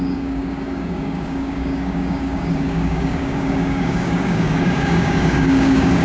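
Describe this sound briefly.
A single locomotive running light through a station without stopping.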